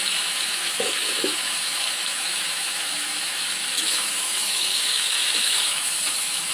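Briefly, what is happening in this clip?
Potato and eggplant pieces frying in oil in a metal kadai.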